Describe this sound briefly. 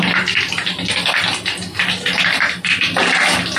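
Hot oil sizzling and crackling in a kadai as bread rolls deep-fry.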